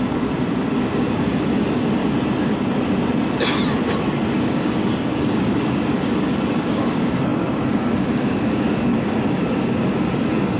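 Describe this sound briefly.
Steady cabin noise of an Airbus A320-200 jetliner in descent, heard from a window seat over the wing: the rush of the engine and airflow, with a faint steady whine.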